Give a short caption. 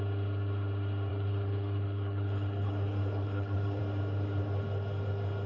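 Milling machine running at low spindle speed, a 10.8 mm drill bit cutting a tapping-size hole in a motorcycle brake caliper. It is a steady motor hum with a couple of higher steady tones and a rough cutting noise over it.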